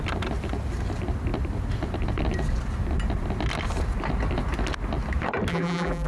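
Scattered short metallic clicks and knocks of hands working bolts and parts at the front of the engine, over a steady low rumble.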